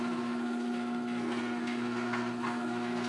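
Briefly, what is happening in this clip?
Chain-drive garage door opener (Chamberlain-made) running on its first test after a new gear and sprocket kit was fitted, the motor driving the chain to carry the disconnected trolley along the rail. A steady motor hum with some light rattling.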